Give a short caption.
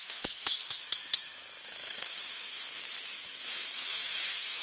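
Young kitten purring steadily close to the microphone.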